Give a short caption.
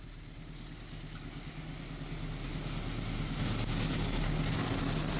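Diesel-electric locomotive hauling a passenger train passes at speed.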